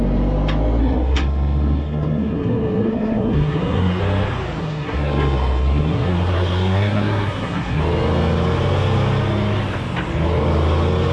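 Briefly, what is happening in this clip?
Mack truck's diesel engine running on the road, its pitch stepping up and down as it goes through the gears.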